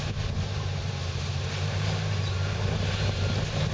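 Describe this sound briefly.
Komatsu PC360LC hydraulic excavator's diesel engine running steadily under load as its bucket tears into a wood-frame house.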